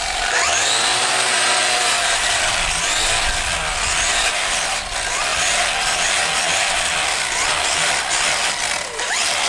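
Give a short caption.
Cordless angle grinder with a wire cup brush scrubbing rust and old paint off a truck's steel frame. Its motor spins up and winds down several times between passes.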